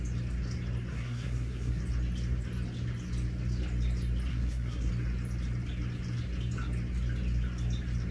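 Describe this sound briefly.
Steady low electrical hum over room tone, with a low rumble that swells and fades a little.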